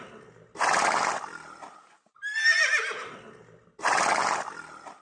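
Horse whinnying twice. Each call is a high, wavering cry that falls in pitch and fades, followed by a rough, breathy blow about a second long.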